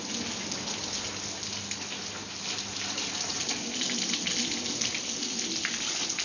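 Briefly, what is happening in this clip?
Water spraying from a garden hose onto window glass and a PVC door while the windows are rinsed down, splashing and running onto a stone floor: a steady hiss of spray and splatter.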